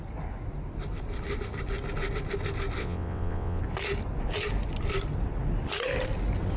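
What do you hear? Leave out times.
Shaken daiquiri poured from a stainless Boston shaker tin through a Hawthorne strainer into a coupe glass: a thin stream of liquid with a faint crackle of ice shards.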